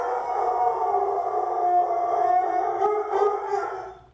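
A dog howling in long, drawn-out, wavering howls that fade out near the end.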